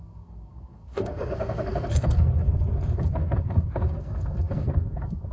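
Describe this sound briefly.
Peugeot 205's warm 1.0-litre carburetted petrol engine being cranked on the starter with full choke, in repeated attempts: two short cranks.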